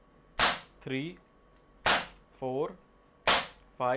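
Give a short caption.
Crosman SNR357 CO2 revolver firing .177 lead pellets.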